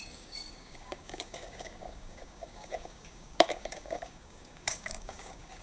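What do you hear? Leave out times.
A run of sharp clinks and knocks as coins and a small tub are handled on a table.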